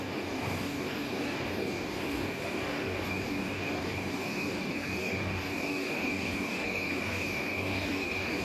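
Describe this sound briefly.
Electric commuter train running.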